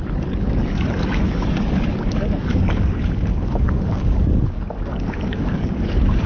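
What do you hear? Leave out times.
Wind buffeting the microphone in a steady low rush, with scattered light ticks over it.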